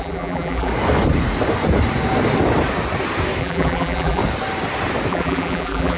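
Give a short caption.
Electric rapid train running through the station at high speed without stopping.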